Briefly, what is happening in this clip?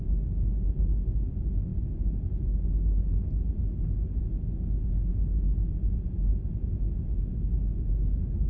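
Steady low rumble of cabin noise inside a jet airliner on its landing approach with flaps extended: engines and airflow heard through the fuselage.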